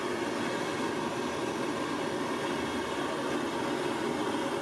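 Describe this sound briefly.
Samosas deep-frying in a kadai of hot oil, a steady dense sizzle over a steady low rumble.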